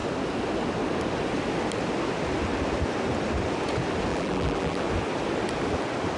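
Swollen wadi in flash flood, muddy water rushing fast in a steady wash of noise, with wind buffeting the microphone in uneven low gusts and a few faint ticks of raindrops hitting the camera.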